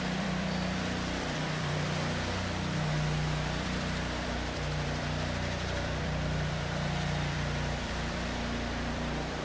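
Ride-on twin-rotor power trowel running steadily as it finishes a fresh concrete floor: an engine hum that wavers a little in pitch, under a constant hiss.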